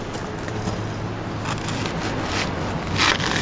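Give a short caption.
A serrated knife cutting an onion, with scattered knocks of the blade on a wooden cutting board.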